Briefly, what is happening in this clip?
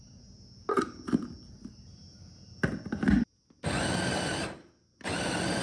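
Packaged Oreo cookies being handled: a run of short clicks and crinkling from the cookies and their wrapper.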